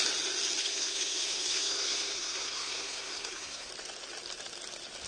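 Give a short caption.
Small grain feed trickling out of the neck of an upturned plastic bottle into a plastic bowl: a steady hiss of running grains that starts suddenly and slowly tapers off as the grain piles up around the bottle's mouth.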